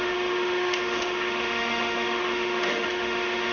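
A 1981 Thompson 2F hydraulic surface grinder running, a steady mechanical hum holding a strong tone. A sharp click sounds about every two seconds as the hydraulic table reverses and the crossfeed steps.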